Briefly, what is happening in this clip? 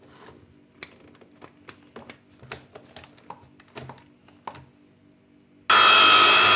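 Small electric mini chopper running with a steady whine while it mixes a crumbly chickpea-flour dough.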